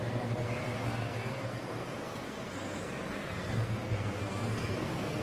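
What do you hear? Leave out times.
Engine sound of a radio-controlled Mercedes-Benz Actros 8x4 model tipper truck, a low drone swelling in three bursts while its hydraulic tipper raises the loaded bed, over a steady background din.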